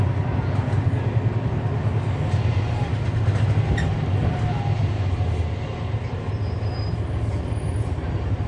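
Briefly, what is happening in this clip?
Cummins ISL9 inline-six diesel of a 2011 NABI 40-foot transit bus running, heard from inside the bus, a steady low drone with scattered light clicks and rattles.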